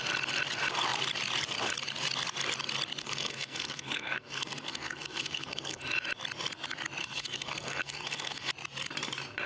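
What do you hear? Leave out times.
Many glass marbles rolling along wooden wave-slope tracks and down a wooden spiral tower, clacking against the wood and each other: a dense, continuous rolling rattle full of quick clicks.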